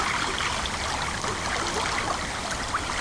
Anyksciai, Lithuania, listening to river Sventoji
Standing on a trail path and listening to river Sventoji
Utenos apskritis, Lietuva, 1 November, 16:45